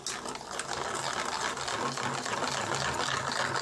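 Wire whisk beating a thin batter in a steel bowl: a fast, steady rattle of the wires against the metal.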